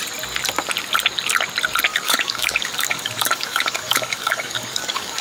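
A dog lapping water from a stainless steel bowl, a quick run of short wet laps at a few per second.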